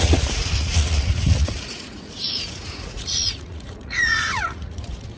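A low rumble in the first two seconds, then two short high chirps and a bird call gliding down in pitch about four seconds in.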